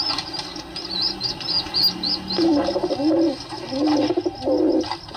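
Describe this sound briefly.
Pigeons cooing: short coos that rise and fall, repeated over and over.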